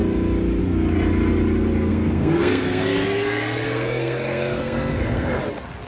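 Chevrolet Silverado pickup's engine in a 40 mph roll race. It runs steadily at first, then about two and a half seconds in it opens up, and its pitch climbs for about three seconds as it accelerates hard. The engine sound drops off about five and a half seconds in, leaving wind noise.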